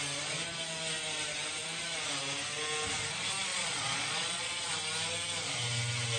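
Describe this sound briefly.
Electric die grinder with a friction cut-off disc cutting through the thin sheet steel of a filing cabinet, running with a steady high whine and grinding.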